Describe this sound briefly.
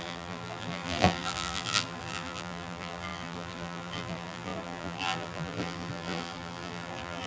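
Small eating sounds from a two-month-old Krispy Kreme doughnut being chewed and handled on a ceramic plate.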